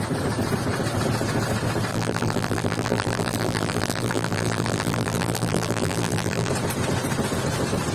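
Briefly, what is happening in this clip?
Zanussi front-loading washing machine running with its drum spinning fast: a loud, steady mechanical whir.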